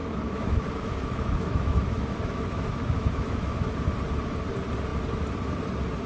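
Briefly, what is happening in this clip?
Steady background hum and hiss with a low rumble and a faint, even whine.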